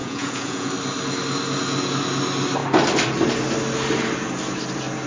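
Forklift engine running steadily, with a clunk about two and a half seconds in.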